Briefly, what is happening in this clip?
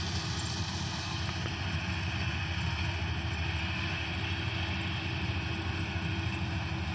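Kubota DC-35 mini combine harvester's diesel engine and threshing machinery running steadily under load while it harvests rice.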